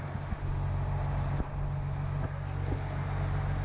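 Truck's diesel engine running steadily while driving, a constant low drone, with a few light clicks about a second and a half and two and a half seconds in.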